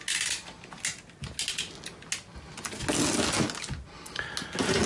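Clear plastic wrapping crinkling and a cardboard box rustling as the packed parts are handled, with a run of sharp clicks and crackles at first and longer rustles about three seconds in and again near the end.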